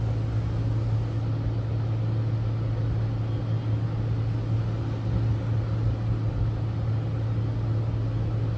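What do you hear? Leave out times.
A steady low machine hum that does not change throughout.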